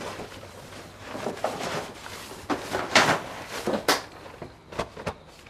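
A brown paper bag rustling and crinkling as sheets are pulled out of it, with irregular light knocks of things being handled. The sharpest rustles come in the middle of the stretch.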